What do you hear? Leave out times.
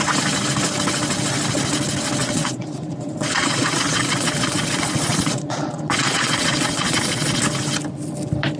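A resin die rubbed by hand on wet green polishing paper.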